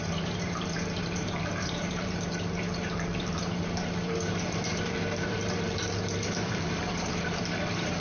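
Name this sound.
water tap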